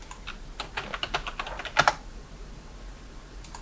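Computer keyboard keystrokes: a quick run of about a dozen taps typing a password, ending about two seconds in with a louder click, then a couple of faint clicks near the end.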